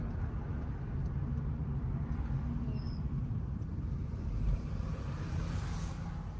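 Car cabin noise while driving on an asphalt road: a steady low hum of engine and tyres, with a brief rise in hiss about five to six seconds in.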